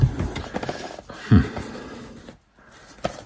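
Plastic Betamax cassettes being handled and slid against a cardboard box: light irregular rubbing, scraping and small clicks, with one louder brief bump a little under one and a half seconds in.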